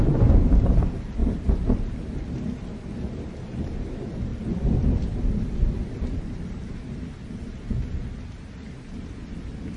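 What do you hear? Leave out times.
Heavy rain falling steadily.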